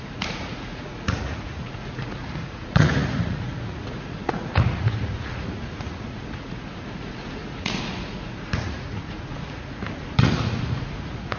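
Volleyballs smacked by hand and hitting the hardwood floor of a large gym: about nine sharp slaps with echo, a second or two apart, the loudest about two and a half seconds in and again about ten and a half seconds in.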